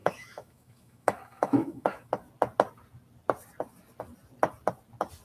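Chalk writing on a blackboard: a string of sharp, irregular taps and short scratches, about three a second.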